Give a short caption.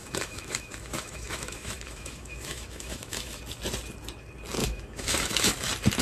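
Scissors cutting through a plastic poly mailer, with soft rustling and small snips.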